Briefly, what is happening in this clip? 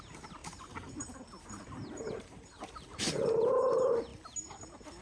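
Chickens clucking in short, scattered calls, with a few louder calls spread among them over a quiet background.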